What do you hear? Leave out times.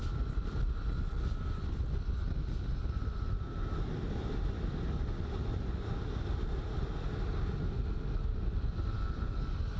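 Motorcycle riding at cruising speed: engine running steadily under a heavy wind rumble on an action-camera microphone.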